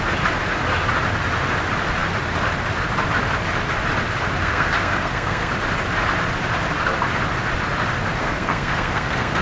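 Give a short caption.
Steady rain falling on foliage, an even hiss with a fine patter of drops on wet leaves.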